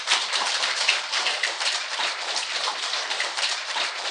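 Audience applauding: many hands clapping at a steady, even level.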